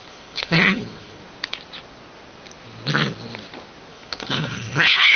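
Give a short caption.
Siamese cat yowling during play: three calls.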